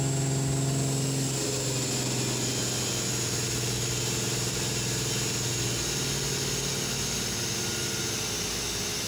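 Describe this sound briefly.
Hurco VMX50 machining center's spindle running at high speed with a high-pitched whine over the machine's low hum. The whine drifts in pitch.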